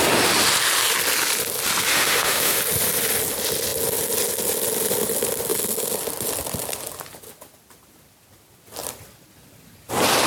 SAND POUR
Grabbing sand and pourring it on a pile of sand. Close perspective
pour, sable, pouring, sand, texture, grain, grabbing